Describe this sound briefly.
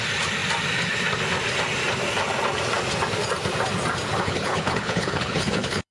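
Steam locomotive and its train of coaches approaching and passing close by, the running noise and hiss growing steadily louder, with sharp clicks from the wheels on the rails as the coaches roll past.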